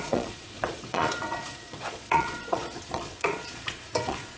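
Wooden spatula stirring and scraping potato cubes and onions around a kadai of hot oil, knocking the pan about once or twice a second so that it rings briefly after each stroke, with a frying sizzle underneath.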